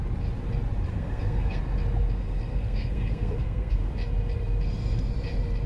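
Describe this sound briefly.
Steady low road and engine rumble of a car travelling at freeway speed, with a faint steady hum and light scattered ticks.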